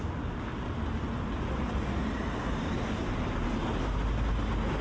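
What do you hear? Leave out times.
Road traffic on a rain-wet street: a steady wash of passing vehicles.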